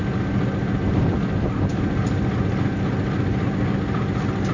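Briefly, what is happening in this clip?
Diesel locomotive idling while standing still: a steady engine drone with a constant hum that does not change in pitch or loudness.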